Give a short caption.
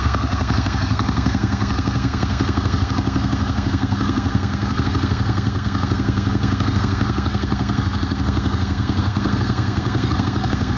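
Honda air-cooled single-cylinder motorcycle engine idling steadily through a chrome aftermarket muffler.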